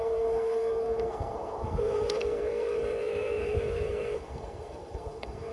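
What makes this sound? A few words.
RC truck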